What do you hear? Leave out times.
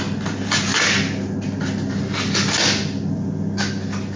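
Plastic candle packaging being handled and unwrapped: a few short clicks and crinkles, three of them sharper than the rest, over a low steady hum.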